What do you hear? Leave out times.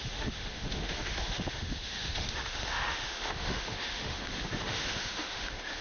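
Mountain bike ridden fast along a wet, muddy dirt trail: steady wind buffeting on the microphone over a low rumble from the tyres, with frequent small rattles and knocks as the bike goes over bumps.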